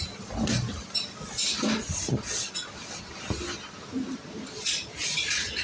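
Light, scattered taps of a baby's hands and knees on a hardwood floor as she crawls, with a short vocal sound from the baby about one and a half seconds in.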